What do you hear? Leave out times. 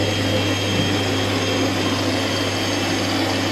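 An electric motor with a fan switches on.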